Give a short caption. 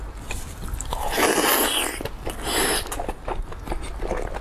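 Close-miked wet chewing and mouth clicks from eating soft, glazed red-braised pork belly.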